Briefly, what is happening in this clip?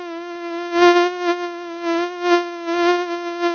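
Common house mosquito (Culex pipiens) whining in flight: one steady, buzzy high note that wavers slightly in pitch and swells louder and softer many times over.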